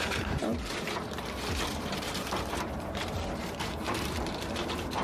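Plastic snack wrappers crinkling and rustling as packets are handled and pushed into a vending machine's spiral coils, with scattered small knocks.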